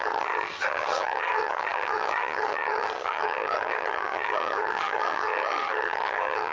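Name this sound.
dogs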